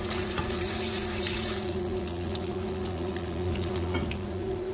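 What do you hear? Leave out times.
Bananas deep-frying in hot oil: a steady sizzling and bubbling hiss with a few small pops, over a steady low hum.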